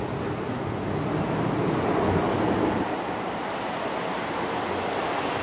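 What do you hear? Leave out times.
Lionel O gauge model trains running on three-rail track.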